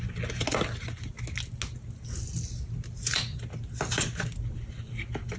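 Silicone mold being bent and twisted by hand to pop out melted-crayon bears: scattered sharp clicks and ticks with a faint rubbery rustle between them, the loudest click about half a second in.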